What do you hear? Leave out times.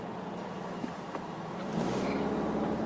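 Seat Leon Cupra's 2.0-litre turbocharged four-cylinder engine heard from inside the cabin while driving, with road noise.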